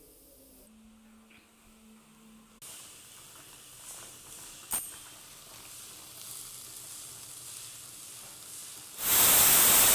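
A pressure cooker on a lit gas burner letting off steam in a loud hiss that lasts a little over a second near the end. A single sharp click comes about halfway through.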